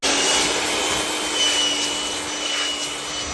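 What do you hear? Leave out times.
Compressed-air blow gun hissing steadily as it blows dust out of a car's lightly clogged cabin (AC) air filter, with a thin whistle over the rush of air.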